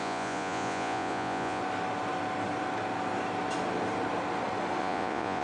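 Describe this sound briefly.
Carriage noise inside an MTR M-Train electric multiple unit: a steady hum with a few steady whining tones, growing gradually louder.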